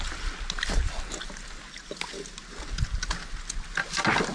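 Small scattered clicks and scrapes of hands and knives working raw seafood on plates and rocks, with a louder rustle or scrape about four seconds in, over a low steady rumble.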